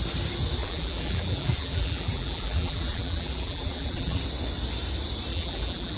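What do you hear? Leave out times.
A steady, high-pitched chorus of insects fills the forest without a break. Underneath it runs an uneven low rumble.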